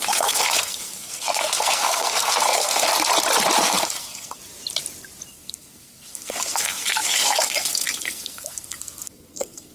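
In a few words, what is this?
washing vegetables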